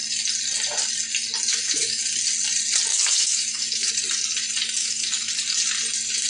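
Meatballs sizzling in hot oil in a cast-iron skillet: a steady high hiss, with a few light clicks as metal tongs turn a meatball.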